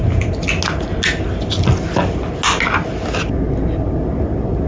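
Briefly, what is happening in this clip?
Plastic lids being pulled off and inner seals peeled from small ice cream cups.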